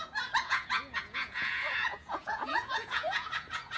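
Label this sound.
laughter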